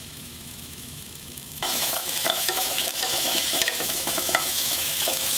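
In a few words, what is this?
frying potatoes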